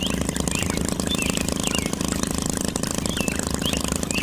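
Small DC motor water pump running with a steady buzz, its water streams pouring onto mud. A bird chirps repeatedly, about twice a second, over the top.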